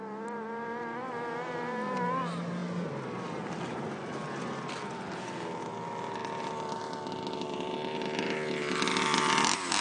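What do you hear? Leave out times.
An engine revving in the distance, its pitch rising and falling.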